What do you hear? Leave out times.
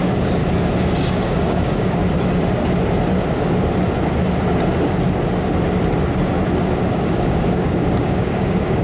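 Steady low rumble of a turntable rotating with the in-steam Norfolk & Western J-class 4-8-4 steam locomotive #611 on it.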